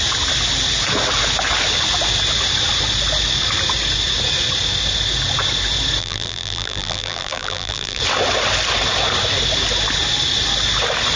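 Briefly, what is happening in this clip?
Water splashing and trickling in several short bursts as macaques swim and scramble in and out of a stone-walled pool.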